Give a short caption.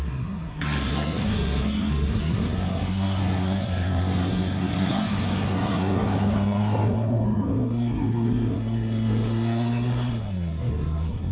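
Four-wheel-drive engine running hard under steady throttle through soft sand, held on the power to avoid getting bogged.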